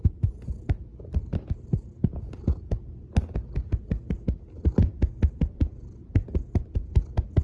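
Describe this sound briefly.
Domestic cat purring close to the microphone, a low steady rumble, overlaid by frequent crackling rubs of fur against the microphone as the cat is stroked.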